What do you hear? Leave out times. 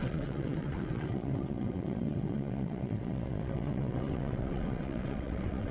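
Mine-car ride train running along its track with a steady, loud rumble.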